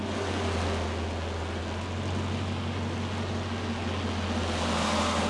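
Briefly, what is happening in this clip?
Bugatti Chiron Super Sport 300+'s quad-turbo W16 engine idling with a steady low hum, easing slightly up and down.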